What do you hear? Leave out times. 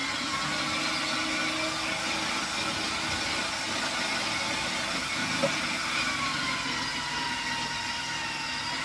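Electric food processor grating squash pushed down its feed chute: a steady motor whine whose pitch sags and recovers as pieces are pressed against the grating disc, with a couple of short knocks.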